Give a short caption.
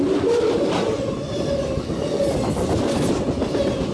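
Freight cars of a fast CSX freight train rolling past close by: a loud, steady wheel-on-rail rumble with a steady high ringing tone and sharp clacks now and then.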